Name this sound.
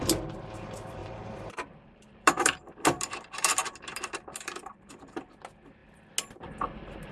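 drill press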